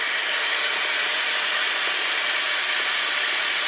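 Kitchen faucet running a steady stream of tap water into a plastic container in a stainless steel sink.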